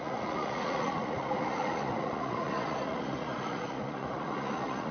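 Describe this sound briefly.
Kinki Sharyo P3010 light rail train of the LA Metro A Line pulling in and rolling close past the platform.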